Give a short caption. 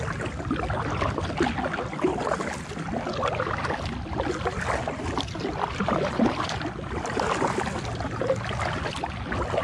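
Kayak paddling: the double-bladed Pelican paddle dipping and pulling through calm lake water, with irregular splashing and dripping off the blades.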